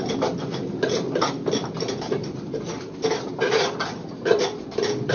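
Metal pieces being handled and knocked together: an irregular run of clinks and clanks, several a second, some strikes ringing briefly.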